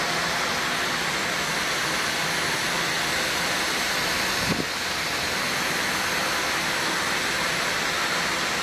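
Dyson V15 cordless stick vacuum running steadily: an even rushing airflow noise with a faint high motor whine. There is a brief low knock about halfway through.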